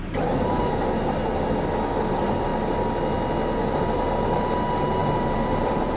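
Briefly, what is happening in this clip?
Log loader's diesel engine and hydraulic system working as the raised cab is lowered.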